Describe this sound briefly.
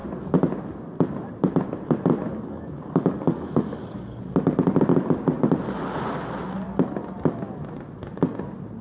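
Fireworks display: a rapid, irregular string of sharp bangs from bursting shells.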